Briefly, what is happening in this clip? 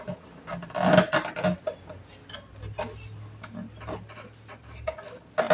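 Small irregular clicks and scrapes of a screwdriver and copper wire against a fuse box terminal screw as the wire is worked under it.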